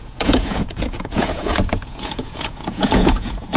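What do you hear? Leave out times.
Plastic lower dash trim panel of a 2015 Dodge Grand Caravan being wiggled and shifted by hand: irregular plastic clicks, knocks and scrapes.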